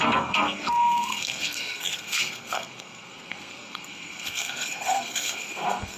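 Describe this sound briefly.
Steel gate and its latch being handled.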